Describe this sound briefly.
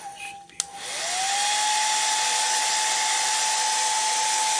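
Handheld hair dryer blowing a steady rush of air with a steady motor whine.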